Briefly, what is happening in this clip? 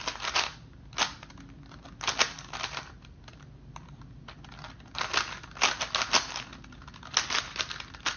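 A cheap plastic 3x3 Rubik's cube being turned by hand.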